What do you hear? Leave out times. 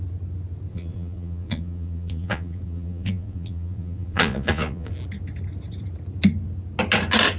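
Small metal clicks and snips of fly-tying hackle pliers and scissors at the vise as the hackle feather is tied off and trimmed: scattered single clicks.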